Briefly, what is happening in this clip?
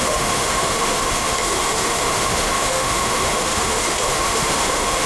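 Harbor Freight metal-cutting bandsaw running, its blade feeding slowly down through mild steel with coolant flowing. A steady hum with a constant high tone, and faint ticks now and then.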